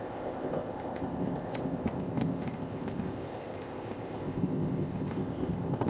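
Intercités passenger train running at speed, heard from inside the coach: a steady low rumble of wheels on rails, with scattered light clicks and a sharper click about five and a half seconds in.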